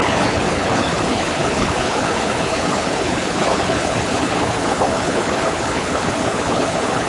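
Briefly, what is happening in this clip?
Seibu 30000 series electric train moving slowly away along the depot track.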